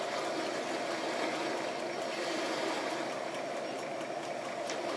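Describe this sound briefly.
Steady rushing background noise with a few faint clicks and mouth sounds of someone eating with a fork.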